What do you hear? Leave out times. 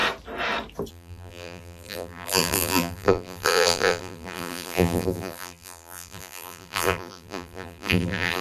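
Metal spoons and chopsticks clinking and scraping against plates, a ceramic bowl and plastic food containers during a meal, with wet eating sounds between them. A series of short, separate clinks.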